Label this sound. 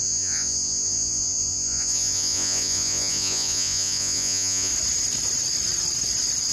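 insects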